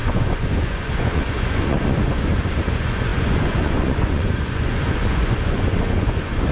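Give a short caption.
Steady wind buffeting the microphone, a continuous low rumble and rush without breaks.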